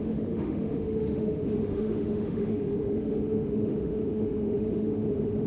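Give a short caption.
Cabin noise of an Air Arabia Airbus A320-family jetliner taxiing: the jet engines run at idle, giving a steady rumble with a low droning hum.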